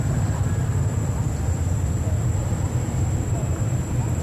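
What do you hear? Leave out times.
Steady outdoor ambience: a continuous, even, high-pitched insect drone over a low steady rumble.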